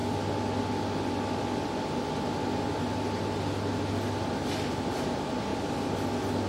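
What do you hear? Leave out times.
Clicks and light clacks of a metal cap hoop being handled and clamped over a cap on a cap-hooping fixture.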